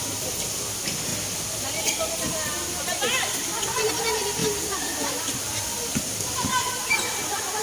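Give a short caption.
Players calling out and chattering, with no clear words, during a basketball game on an outdoor court, with a few short thuds of the basketball.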